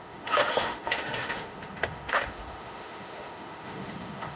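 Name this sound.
outboard pull-start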